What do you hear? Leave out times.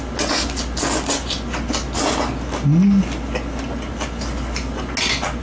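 Chewing a mouthful of boiled pork (bossam) with green onion kimchi.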